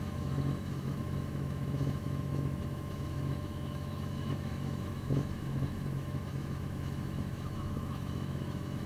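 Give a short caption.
Engine of a snow-plowing machine running steadily, heard from inside its cab, with a few brief knocks.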